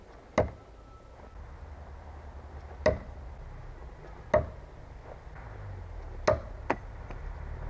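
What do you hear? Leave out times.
A heavy throwing knife, the Cold Steel Perfect Balance Thrower, striking a wooden target.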